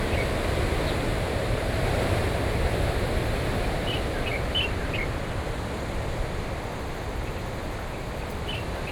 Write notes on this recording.
On the coast, Sound of the waves, Birdsong, Traffic Sound, Very hot weather, Sony PCM D50+ Soundman OKM II